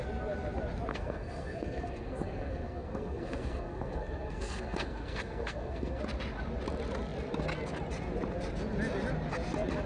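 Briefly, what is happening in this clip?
Tennis ball struck by rackets during a doubles rally on a clay court.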